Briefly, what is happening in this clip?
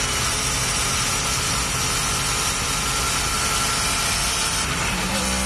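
Superbike engines at speed in three back-to-back clips. A Yamaha R1 runs at a steady note.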